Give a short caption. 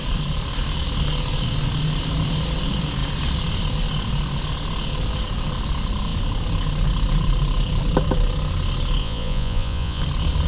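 Steady rumbling noise of riding a bicycle: wind buffeting the microphone over the hiss of tyres rolling on the path.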